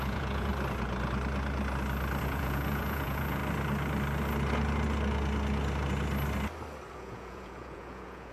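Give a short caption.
Case 721F XR wheel loader's diesel engine running loud and steady.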